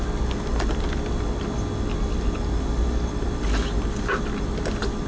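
A person drinking from a paper fountain-drink cup: a faint swallow about four seconds in, over a quiet, steady room hum.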